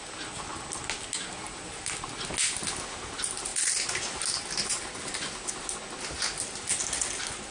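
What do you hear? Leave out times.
Senegal parrot cracking and chewing a peanut shell with its beak: irregular sharp crunches and clicks that come in clusters.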